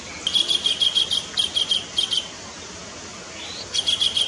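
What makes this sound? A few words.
kingfisher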